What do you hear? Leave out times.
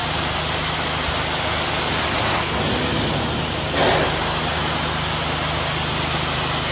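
Carpet cleaning wand on a Sapphire Scientific 370 truck-mount steam cleaning system, extracting: a steady rushing hiss of suction and spray over a low, steady hum.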